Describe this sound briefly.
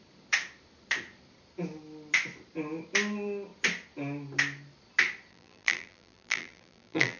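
A steady beat of finger snaps.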